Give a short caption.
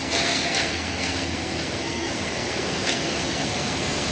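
Steady rumble of a train running on an elevated rail viaduct.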